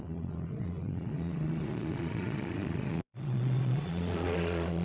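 An engine running steadily, growing louder about four seconds in, with a brief dropout of all sound just after three seconds in.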